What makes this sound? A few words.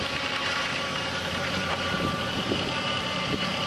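sawmill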